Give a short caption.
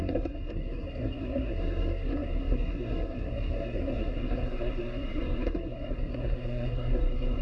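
ATV (quad) engine running steadily while riding along a dirt trail, heard from on board the machine, with a strong low rumble.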